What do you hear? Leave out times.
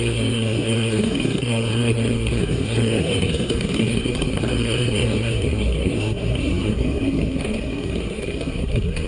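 KTM 250 SX two-stroke single-cylinder dirt bike engine running under way, its pitch rising and falling in steps as the throttle and gears change, with wind rushing over the microphone.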